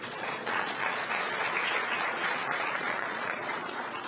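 Audience applauding, building up within the first second and thinning out near the end.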